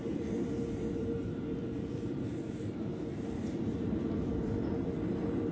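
New York City subway train noise filling the underground station: a steady rumble with a constant whine.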